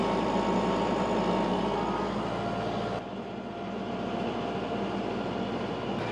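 Tractor engine running steadily while its loader holds the log, the sound dropping somewhat about a third of the way in.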